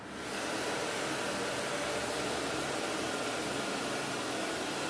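JetAir Automatic sensor-operated wall hand dryer switching on as hands go under it. The blower comes up to full within about half a second, then runs as a steady rush of air.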